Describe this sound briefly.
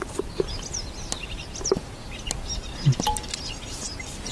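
Small birds chirping and singing on and off, with a few sharp clicks and knocks scattered among them.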